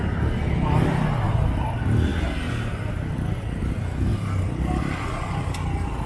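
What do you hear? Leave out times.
Night street ambience: motorcycles running and passing, with people talking nearby and a steady low rumble.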